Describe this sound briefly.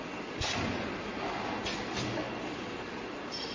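Six-head oil filling machine running.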